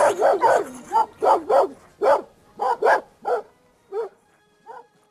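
A dog barking, about a dozen barks in a quick run at first, then spacing out and growing fainter until they stop about five seconds in.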